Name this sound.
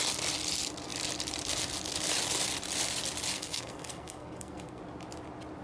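food packaging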